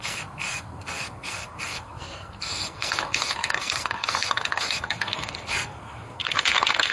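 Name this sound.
spray can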